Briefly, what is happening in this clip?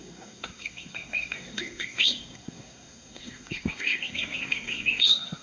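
Pet budgerigar chattering in a continuous warble.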